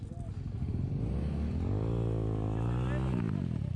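A motorcycle engine revving: the revs climb for about a second, hold steady, then cut off abruptly about three and a half seconds in.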